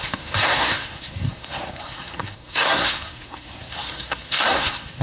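Muddy water splashing as a bucket is scooped through a shallow ditch and tipped out, three splashes about two seconds apart: a ditch being bailed out by hand to catch the fish.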